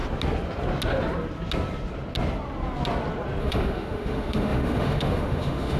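Sharp clicks or claps in an even rhythm, about three every two seconds, over steady background noise.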